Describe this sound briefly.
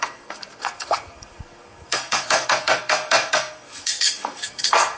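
Metal spoon stirring and scraping through a thick buttermilk marinade in an aluminium foil pan, with clinks and crinkles of the foil.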